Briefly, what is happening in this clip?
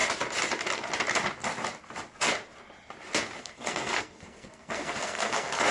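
Paper packing material being pulled and torn out of a cardboard mailer.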